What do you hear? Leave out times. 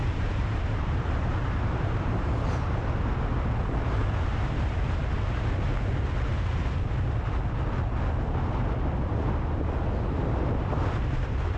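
Loud, steady wind noise buffeting the microphone over the road and engine noise of an Alfa Romeo Spider on the move.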